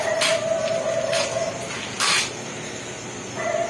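A slatted metal gate being handled and opened, its hinge or roller giving a steady high squeal for about a second and a half and again briefly near the end, with a few sharp metallic clanks and a short scrape a little after two seconds in.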